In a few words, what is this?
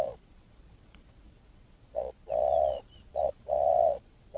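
dove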